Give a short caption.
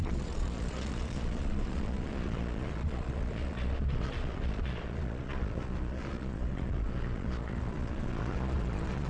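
Street ambience of road traffic running past along an urban road.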